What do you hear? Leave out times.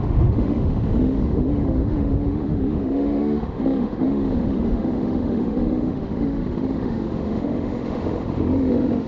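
KTM 250 EXC-F dirt bike's single-cylinder four-stroke engine under way on a trail, its note rising and falling again and again as the throttle is opened and shut.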